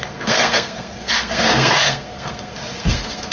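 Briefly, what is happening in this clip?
Foam model airplane airframe being handled and turned over on a workbench: a few short rubbing scrapes of foam against hands and the bench.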